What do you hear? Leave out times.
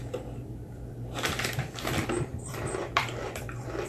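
Crinkling of a foil snack bag of Crujitos as a hand rummages in it for chips.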